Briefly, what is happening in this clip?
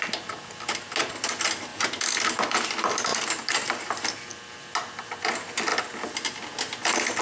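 Ratchet wrench clicking in quick runs as the quarter-inch bolts holding the air filter housing are loosened.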